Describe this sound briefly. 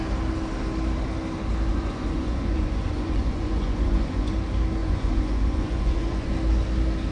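Steady machine hum with a low rumble underneath and a constant tone, plus a few faint clicks.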